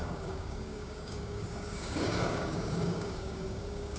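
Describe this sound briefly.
Tracked hydraulic excavator with a demolition shear running, its engine and hydraulics holding a steady drone, while the jaws crush and tear concrete walls and sheet metal. Cracks and crashes of breaking masonry and falling debris break through several times.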